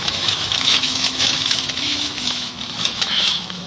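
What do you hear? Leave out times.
Automatic car wash running: cloth brush strips slapping and water spraying against a car in a dense crackling spatter, over a steady machine hum.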